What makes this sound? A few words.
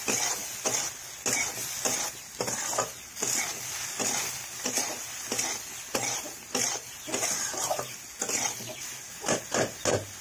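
stirring pan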